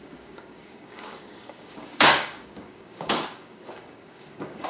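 Two loud knocks about a second apart, then fainter ones near the end: an infant car seat carrier being handled on a table.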